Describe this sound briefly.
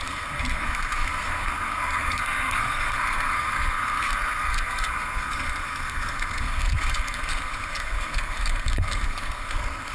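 Bicycle ridden along a dirt forest trail: tyres rolling over leaf litter and bumps, with the bike rattling and a few harder jolts.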